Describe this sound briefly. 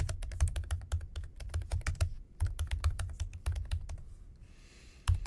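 Typing on a computer keyboard.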